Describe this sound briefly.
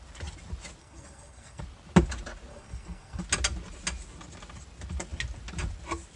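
Plastic centre dash trim panel of a 2015 Honda Fit being handled and fitted back onto its clips: scattered light clicks and taps.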